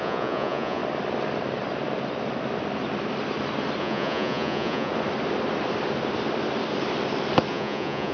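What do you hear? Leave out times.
Steady rush of choppy sea water and wind, with a faint, slowly wavering motor hum underneath.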